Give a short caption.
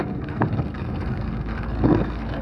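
Heavy rain drumming on a car heard from inside the cabin as it drives through floodwater, over the steady hum of the engine.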